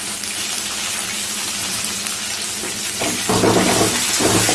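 Chopped onion just added to hot oil in an aluminium kadai, sizzling with a steady loud hiss. From about three seconds in, a slotted metal spoon stirs and scrapes through it.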